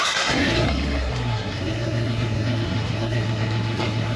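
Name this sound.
car engine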